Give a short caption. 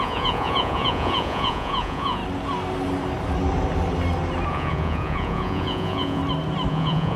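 A flock of geese honking in rapid, overlapping calls over a wash of water-like noise.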